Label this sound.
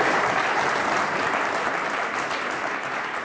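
applause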